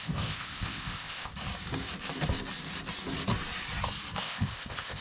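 A brush scrubbing a steel kitchen sink coated with baking soda, in quick, steady back-and-forth strokes.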